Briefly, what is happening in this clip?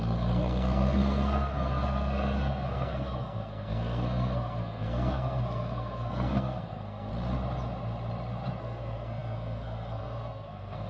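Mahindra Arjun Ultra tractor's diesel engine working under load as it pulls a heavily loaded sugarcane trolley.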